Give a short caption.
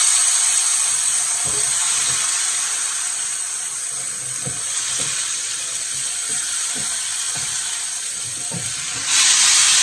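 Diced tomato and other chopped vegetables frying in hot oil in a stainless steel pot: a dense sizzle that slowly eases.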